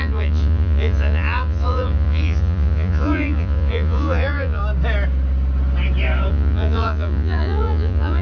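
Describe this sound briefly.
A boat's inboard engine running underway, a steady low drone heard from inside the cabin.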